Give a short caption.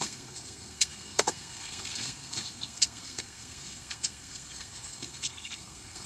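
Scattered sharp snaps and crackles of leaves and plant stems being handled and stepped on in a garden plot, with birds chirping here and there.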